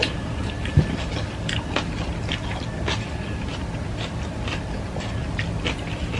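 Close-up eating sounds: chewing and wet mouth smacks, with scattered small clicks of fingers and food against plates and bowls.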